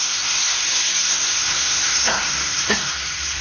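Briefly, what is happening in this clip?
Onions and chillies frying in oil in a nonstick kadai.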